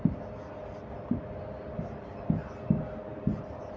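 Marker pen writing on a whiteboard: about five short, separate strokes, over a faint steady hum.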